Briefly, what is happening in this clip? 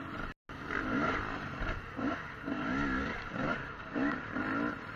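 Enduro dirt bike engine heard from on board, revving up and easing off again and again.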